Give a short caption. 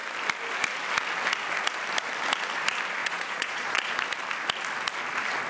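Audience applauding after a live acoustic set: a steady wash of many hands clapping, with single sharp claps standing out.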